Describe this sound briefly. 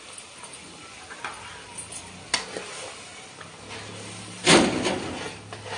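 Steel slotted spoon scraping and knocking against an aluminium kadhai as thick masala gravy is stirred, over a low sizzle of the spices cooking.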